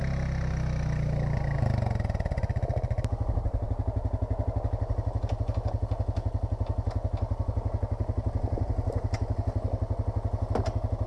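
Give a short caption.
ATV engine running as it is ridden along a gravel trail.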